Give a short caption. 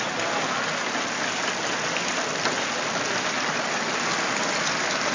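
Heavy cloudburst rain pouring onto a flooded street: a steady, dense hiss of drops striking standing water.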